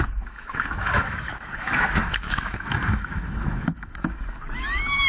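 Whitewater rushing and splashing around a tandem whitewater kayak running a rapid, with sharp paddle and wave splashes. Near the end a paddler lets out a short high-pitched whoop that rises and falls.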